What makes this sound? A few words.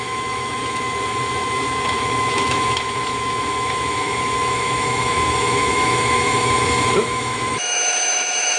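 stand mixer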